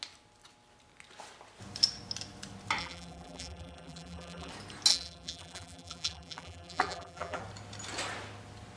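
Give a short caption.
Power tools run in bursts.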